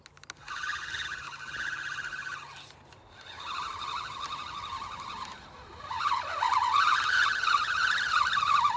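Spinning reel being cranked, its gears giving a whine that rises and falls with the cranking speed, with two short breaks and loudest in the last few seconds as line is wound in, likely with a small striped bass on.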